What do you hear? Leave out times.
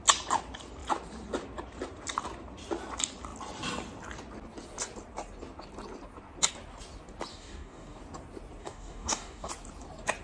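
Close-miked eating by hand: chewing with wet mouth smacks and lip clicks, a quick irregular run of sharp clicks, as mouthfuls of rice and colocasia-leaf curry are eaten.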